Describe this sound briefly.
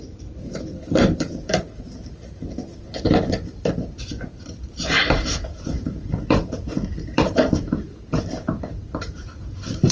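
Irregular clicks, taps and knocks as a screwdriver and small parts are worked against a plastic rifle buttstock.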